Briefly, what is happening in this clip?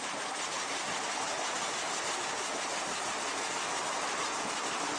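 Continuous loud mechanical clatter and rattle, steady and unbroken, with no distinct tone.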